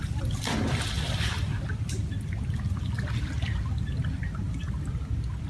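Shallow floodwater splashing once, sharply, about a second in, then light trickling and dripping over a low steady rumble.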